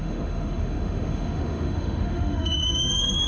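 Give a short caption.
Arriva Stadler GTW train running into the station past the platform, its rumble growing louder.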